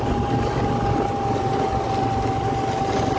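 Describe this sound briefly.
Motor scooter riding along a road: steady engine and road rumble.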